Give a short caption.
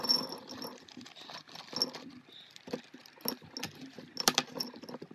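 Crushed peppermint hard candies poured from a plastic zip-top bag into a glass mason jar, the pieces clinking and rattling against the glass.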